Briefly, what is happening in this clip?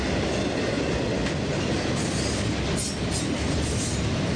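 Intermodal freight train rolling past at steady speed.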